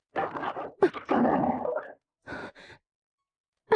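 Cosmetics jars, bottles and lipsticks swept off a dressing table and clattering onto a tiled floor, with a sharp clatter near the end. A woman's distressed vocal sound, a cry or groan, is mixed in.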